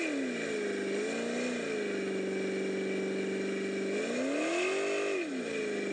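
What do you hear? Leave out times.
Car engine held at steady high revs during a burnout.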